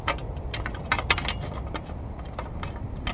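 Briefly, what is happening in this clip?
Wind buffeting the microphone of a pole-mounted action camera.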